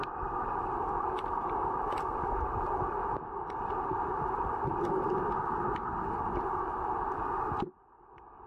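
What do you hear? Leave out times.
Underwater ambience picked up by a camera in the sea: a steady muffled rushing noise with scattered faint sharp clicks.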